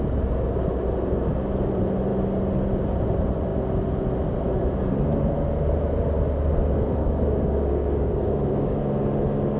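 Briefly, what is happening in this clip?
Motorcycle engine running at road speed under wind and road noise, its pitch shifting in steps a few times as it changes speed.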